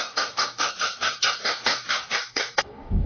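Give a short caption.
Hand tools on a dirt bike's frame and engine bolts: scattered clanks.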